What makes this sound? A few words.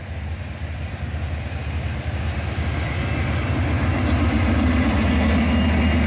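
freight train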